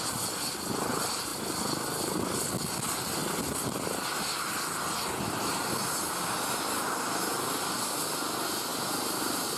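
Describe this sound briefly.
Airbus Helicopters EC135-family rescue helicopter running on the ground with its main rotor turning: a steady mix of turbine whine and rotor noise.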